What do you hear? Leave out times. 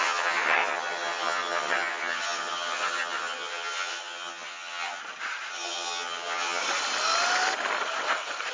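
Electric dirt bike being ridden hard on a dirt track: the KO Moto Factory Spec motor whines, rising and falling in pitch as the throttle is opened and closed, over a steady rush of wind and tyre noise.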